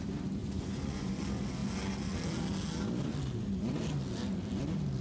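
Several vintage Lotus single-seater racing car engines running together at a fast idle. From about halfway, the revs are blipped up and down, with overlapping rising and falling engine notes.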